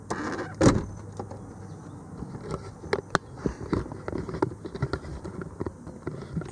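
Footsteps on pavement and knocks from a hand-held camera being carried, in an irregular run of short clicks with one sharper knock about half a second in.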